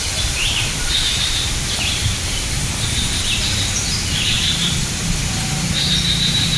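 Short, high chirping animal calls repeating every second or so, over a steady low outdoor rumble.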